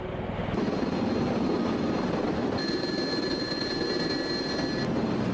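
V-22 Osprey tiltrotor running close by, a steady rushing drone of rotors and engines that grows louder about half a second in. A faint high whine sits on top of it through the middle.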